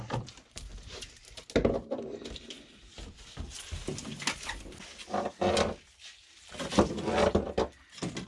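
A dogfish thrashing and slapping on a fibreglass boat deck, giving repeated sharp knocks and slaps as it writhes and is grabbed for unhooking, with a few short grunt-like sounds mixed in.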